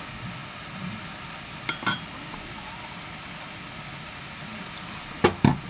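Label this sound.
knife chopping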